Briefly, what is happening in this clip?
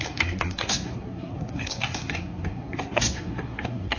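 Close-mic ASMR haircut tool sounds.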